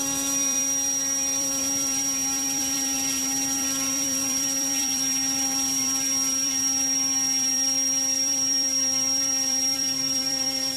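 HeadsUpRC Leopard 960kv brushless motor spinning the E-flite Timber's propeller at full throttle. It winds up to speed in the first moment, then holds as a loud, steady buzzing drone with a thin high whine over it.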